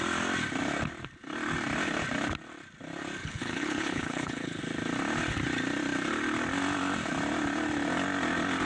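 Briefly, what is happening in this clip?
Dirt bike engine running under load while being ridden, revving up and down as the rider works the throttle.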